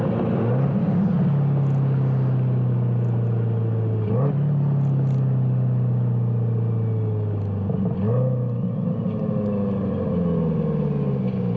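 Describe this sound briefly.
C8 Corvette V8 heard through a stainless-steel LMR cat-back exhaust with X-pipe and mufflers, driving at low revs. The note holds or slowly sinks in pitch.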